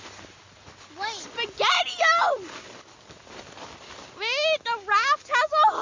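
A child's high-pitched voice making wordless sliding cries, the pitch swooping up and down, in two stretches: about a second in and again from about four and a half seconds.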